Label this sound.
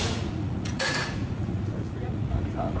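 glassblowing tools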